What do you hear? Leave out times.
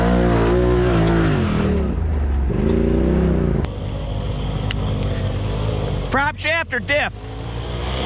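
Side-by-side UTV engines running and revving over rough trail, the pitch rising and falling with the throttle.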